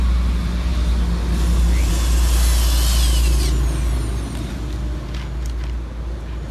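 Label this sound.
cordless drill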